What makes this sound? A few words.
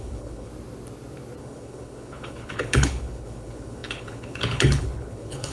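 computer keyboard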